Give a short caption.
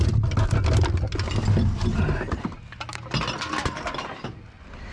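Rubbish being rummaged by hand in a dumpster: plastic bottles crinkling and cardboard, cans and packaging rustling and knocking in a dense, irregular run of clicks and scrapes, over a steady low rumble.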